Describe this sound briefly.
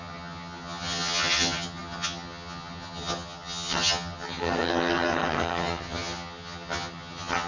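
Studio audience laughing.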